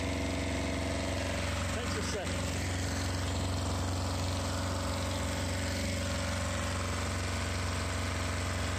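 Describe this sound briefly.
Rigmaster APU's small diesel engine running steadily at close range, after a burned-out fuse in its fan circuit was replaced.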